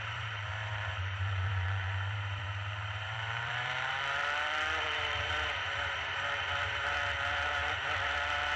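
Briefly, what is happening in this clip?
Rotax Mini kart's 125cc two-stroke engine at racing revs.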